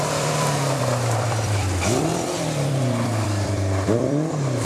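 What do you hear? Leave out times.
Ford Escort Mk2 rally car's engine at full effort on a gravel stage.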